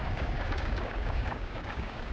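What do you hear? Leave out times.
Wind buffeting the microphone of a camera on a moving mountain bike, a heavy rumble, with the tyres rolling over the trail and the bike rattling over bumps in many short knocks. The rush swells and eases several times as the speed changes.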